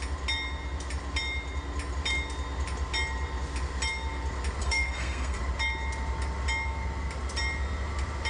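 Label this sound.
crossing bell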